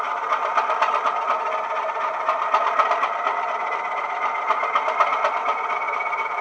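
DCC sound decoder in a model Class 205 'Thumper' diesel multiple unit playing the engine idling, a steady knocking diesel beat through the model's small speaker with no deep bass. A faint whine slowly rises in pitch from about one and a half seconds in.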